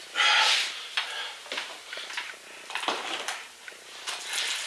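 Paint roller spreading a thick coat of RedGard liquid waterproofing membrane, a series of wet swishing strokes about a second apart as lumps are rolled out.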